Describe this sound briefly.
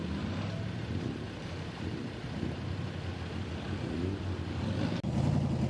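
Mitsubishi Pajero's engine pulling at low revs through a muddy ford.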